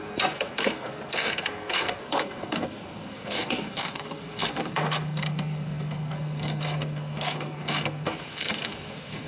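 Hand ratchet clicking in short irregular runs as the windshield frame bolts are tightened down. A low steady hum joins for about three seconds midway.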